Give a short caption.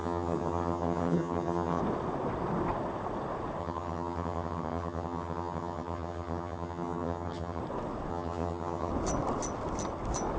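Wind buffeting the microphone over sea surf washing against rocks.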